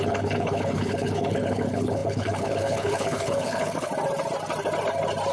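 Petrol-engined vibrating plate compactor running at working speed, rapidly tamping crushed rock into a road patch.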